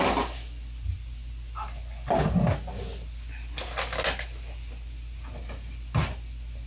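Boxed toys in cardboard packaging with plastic windows being handled and set down: four short knocks and rustles a second or two apart.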